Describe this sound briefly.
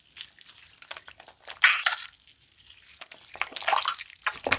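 Water-glue slime being squeezed, stretched and pressed by hand: wet squishing with irregular crackling pops and clicks of trapped air.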